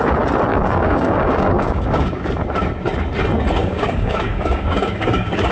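Passenger train running along the line: a steady rumble with faint rail clicks.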